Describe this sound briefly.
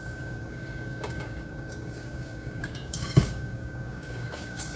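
Pots and utensils clattering as cooking starts.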